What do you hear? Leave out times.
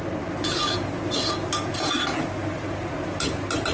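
Steel ladle stirring thick gravy in a pressure cooker pan, with sharp clinks and scrapes of the ladle against the pan at uneven intervals over a steady low hum.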